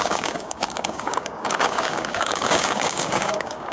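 Rustling and crinkling handling noise: a run of irregular small crackles and clicks.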